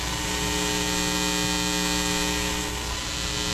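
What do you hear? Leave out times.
Electromagnetic interference picked up by a homemade pegboard loop antenna and played through an audio recorder: a steady electrical mains hum with a stack of overtones over a hiss.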